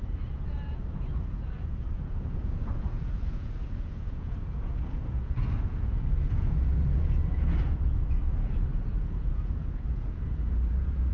Binckhorst, Laak, The Netherlands - Thursday harbour ambience
A work day in the harbour: traffic, machine at work, a kindergarten, birds..
Binaural recording (dpa4060 into fostex FR2-LE).
Binckhorst Mapping Project.